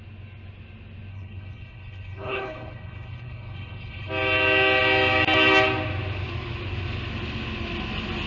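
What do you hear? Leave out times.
Freight train led by a BNSF diesel locomotive sounding its air horn for a grade crossing.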